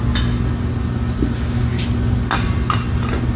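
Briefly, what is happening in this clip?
Four short, sharp metallic clicks and clinks from the brass charging gauge assembly being handled on a hydraulic rock drill's accumulator.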